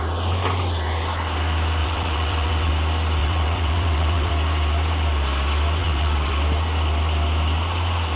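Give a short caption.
Tata Hitachi crawler excavator working beside a dump truck, its diesel engine running with a steady low drone that rises and falls slightly as the machine swings and digs.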